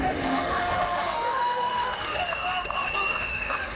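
Rally crowd cheering and calling out in response to a speech, many voices at once, with a long high whistle tone through the second half.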